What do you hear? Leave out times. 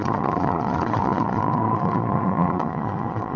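ATV engine running under a rider's throttle, its pitch rising and falling as it climbs and slows along a rough trail.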